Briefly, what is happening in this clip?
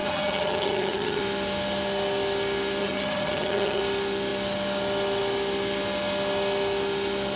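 CNC machining-centre spindle thread milling a hole with a single-row disc thread mill.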